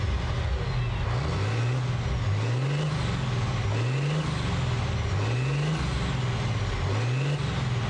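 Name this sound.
tractor engine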